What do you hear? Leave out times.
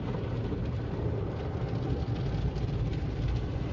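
Automatic tunnel car wash heard from inside the car: a steady rumbling swish of the wash machinery and water scrubbing foam across the windshield and body.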